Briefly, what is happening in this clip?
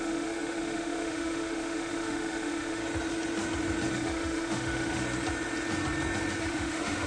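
Clipper carpet extractor running as it is pushed over carpet: a steady motor drone with one strong humming tone.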